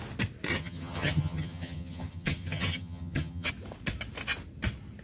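A hand scraping and picking in dry soil and leaf litter while pulling up termite mushrooms, giving irregular sharp clicks and crackles about every half second to second.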